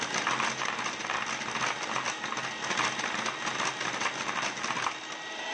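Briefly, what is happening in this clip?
Electric hand mixer beating butter, sugar and curd cake batter in a glass bowl, the beaters clattering against the bowl as it runs.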